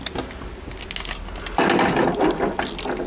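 Plastic parts of a Transformers Masterpiece MP-27 Ironhide figure clicking and scraping as its hinges and joints are worked by hand. A few light clicks come first, then a louder, denser run of clicks and rattling starts about one and a half seconds in.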